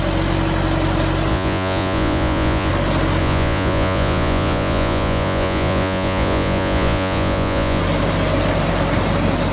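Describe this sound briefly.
A machine's engine running steadily with a low hum.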